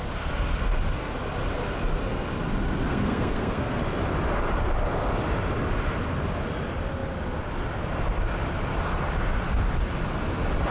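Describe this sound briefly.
Aircraft engines running.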